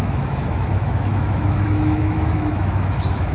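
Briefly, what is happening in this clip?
Steady low rumble of distant road traffic under faint chirping of small birds.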